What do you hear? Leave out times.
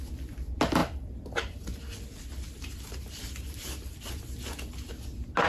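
Plastic tubs being handled and set down on a table.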